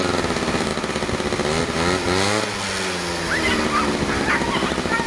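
Lure-coursing machine's motor reeling in the lure line, running steadily and revving up and falling back about two to three seconds in. Short high-pitched calls come in over it near the end.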